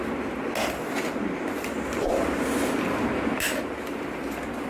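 Scissors cutting stiff card: three short, sharp snips about a second and a half apart over a steady faint hiss. A bell-like ring fades away at the very start.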